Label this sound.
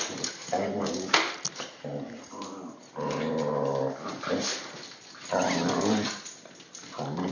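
dog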